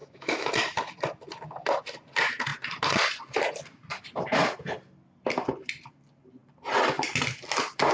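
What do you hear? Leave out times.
A hockey trading-card box and its packaging being torn and crinkled open, in repeated crackling bursts with short pauses.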